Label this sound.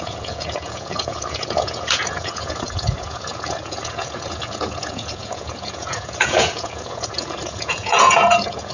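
cooking pot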